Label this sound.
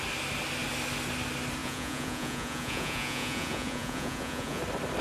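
diesel truck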